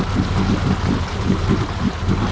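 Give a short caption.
Can-Am ATV engine running under load with its tyres spinning and churning through deep mud and water, the machine bogged in a mud hole.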